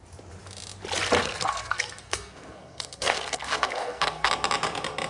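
Water sloshing and splashing in a plastic crate footbath as a rubber boot steps in and moves about, in two bouts.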